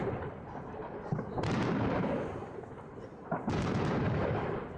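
Aerial firework shells bursting overhead: the end of one burst fading at the start, then two more sudden bangs, about one and a half seconds in and near four seconds in, each ringing on and fading over a second or so.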